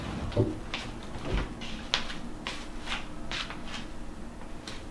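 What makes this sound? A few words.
dishes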